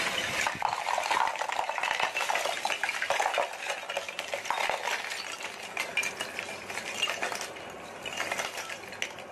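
Lumps of hardwood charcoal pouring out of a jute sack into a brick fire pit, a dense, continuous clatter and clinking of charcoal pieces knocking together. The pour thins to a few last clinks near the end.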